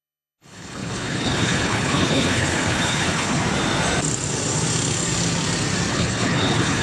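Steady street traffic noise that fades in about half a second in and keeps on evenly, its tone shifting a little about halfway through.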